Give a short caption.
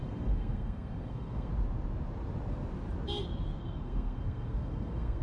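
Steady city street traffic rumble.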